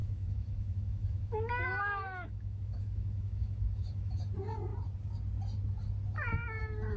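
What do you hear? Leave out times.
Domestic cats meowing while waiting to be fed.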